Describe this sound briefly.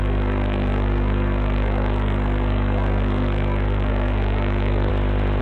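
Eachine Racer 250 Pro quadcopter's brushless motors running steadily, armed and idling with the craft on the ground.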